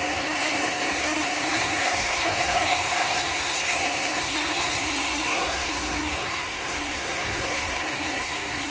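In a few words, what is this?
band saw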